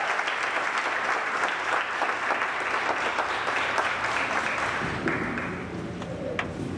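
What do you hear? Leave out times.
Audience applauding.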